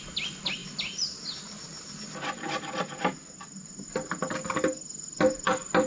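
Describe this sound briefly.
A machete chopping into a green bamboo pole.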